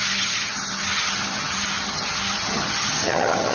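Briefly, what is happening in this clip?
Craftsman 1900 PSI pressure washer running, its water jet hissing steadily against a car's roof, glass and front bumper, with the machine's motor humming underneath.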